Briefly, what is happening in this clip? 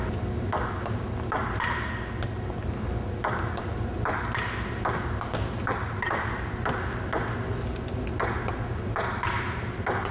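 Table tennis rally.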